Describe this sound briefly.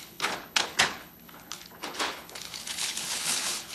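Paper bags and wrapping paper rustling and crinkling as candle jars are pulled out and unwrapped.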